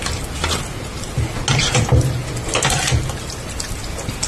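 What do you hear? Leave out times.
Spatula stirring chicken and vegetables in a sauce-filled frying pan: irregular soft clicks, taps and scrapes of the utensil against the pan.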